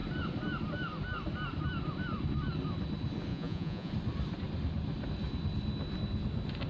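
Wind buffeting the microphone, with a quick run of high squeaky chirps, about four a second, that stops about two and a half seconds in.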